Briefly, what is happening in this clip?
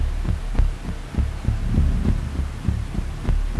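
Low, heartbeat-like throbbing pulse with a hum under it, going fast and steady: the tense underscore of a TV drama's stealth scene.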